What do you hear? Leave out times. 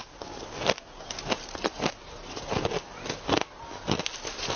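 Chunks of hard ice being crunched between the teeth, close to the microphone.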